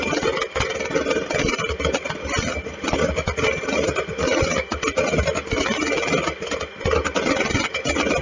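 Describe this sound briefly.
Electric hand mixer running, its beaters whipping egg whites in a stainless steel bowl, with a steady motor whine and a constant clicking rattle of the beaters against the metal bowl.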